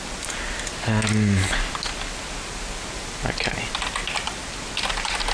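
Typing on a computer keyboard: scattered single clicks, then a quick run of keystrokes near the end.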